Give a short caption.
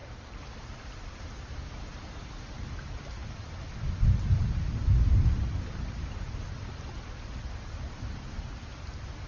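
Steady hiss of rain with low rumbles that swell and fade several times.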